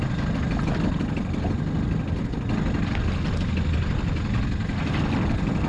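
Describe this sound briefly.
Outboard motor of a small open aluminium boat running steadily at sea, with wind and water noise on the microphone.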